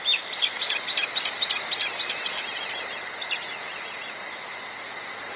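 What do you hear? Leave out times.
Steady high-pitched insect drone.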